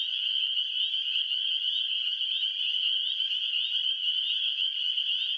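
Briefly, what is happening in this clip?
A dense chorus of frogs calling at night.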